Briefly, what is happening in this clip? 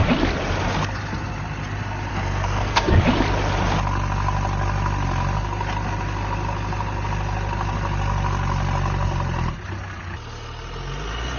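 A vehicle engine runs steadily.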